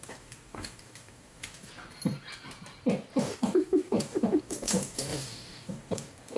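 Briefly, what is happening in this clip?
A cat's paws and claws skittering and thumping on a hardwood floor as it chases and pounces on a feather wand toy.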